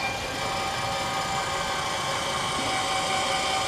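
Electric linear actuator on a snowblower's chute deflector running steadily, a motor whine with several steady tones, as it tilts the deflector down.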